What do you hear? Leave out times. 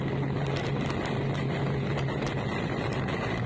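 Formula 1 tunnel boat's outboard racing engine running flat out, heard onboard over heavy wind and water rush. Its pitch steps down and back up a few times.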